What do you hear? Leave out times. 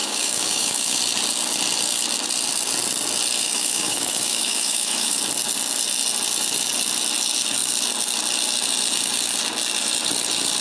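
Stick (arc) welding a bead onto the steel of a railroad-track anvil.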